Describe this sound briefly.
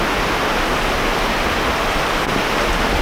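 Steady outdoor ambient hiss by open water.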